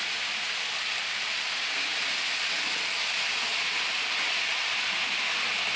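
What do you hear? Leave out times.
HO scale model trains running on the layout.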